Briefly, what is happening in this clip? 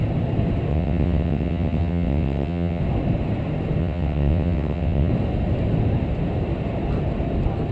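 Wind buffeting the microphone of a camera mounted outside a moving 2013 Jeep Wrangler JK, a steady low noise with the Jeep's engine running beneath it as it drives over soft beach sand.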